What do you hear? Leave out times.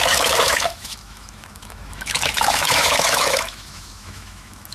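A soapy sponge squeezed and wrung out in a basin of water, over and over.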